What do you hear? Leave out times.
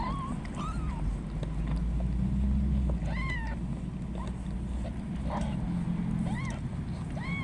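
Newborn kittens mewing.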